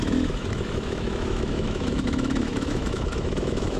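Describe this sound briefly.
2021 Husqvarna TE250i's two-stroke 250 cc engine running under constantly changing throttle, its pitch rising and falling as it revs up and eases off.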